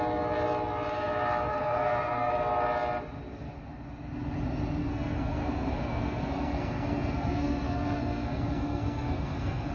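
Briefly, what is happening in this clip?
Nathan K5LA five-chime air horn on a Union Pacific SD70ACe-T4 locomotive sounding long, long, short, long, the grade-crossing signal.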